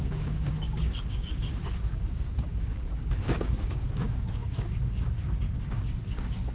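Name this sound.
bird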